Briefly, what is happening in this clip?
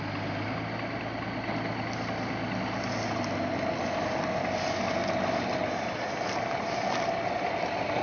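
Clark Michigan 75B wheel loader's diesel engine running, growing steadily louder as the loader works.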